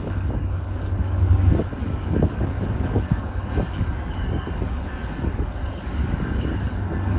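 Diesel freight locomotives running with a steady low drone, still some distance off. Wind buffets the microphone in irregular low thumps.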